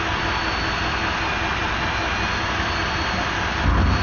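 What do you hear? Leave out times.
Isuzu Giga dump truck's diesel engine running steadily while the tipper bed is lowered.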